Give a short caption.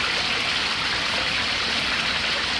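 Small garden waterfall splashing down rocks into a pond: a steady, unbroken trickling and splashing of falling water.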